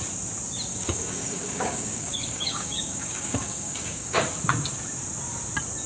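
Steady high-pitched insect drone, with a few scattered knocks and thuds from a long iron digging bar being worked into the soil around a tree stump. Brief bird chirps come in now and then.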